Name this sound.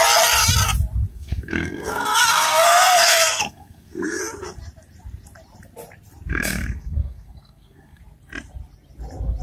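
pig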